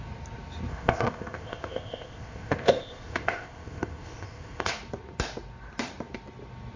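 Hard plastic clicks and knocks, irregular and scattered, as the white plastic base cover of a drip coffee maker is handled and pressed back onto the machine.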